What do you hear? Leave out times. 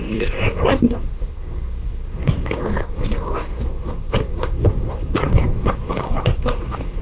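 Portuguese egg tarts (nata) being bitten and chewed, the flaky puff-pastry crust crunching and crackling in many quick, irregular small crackles.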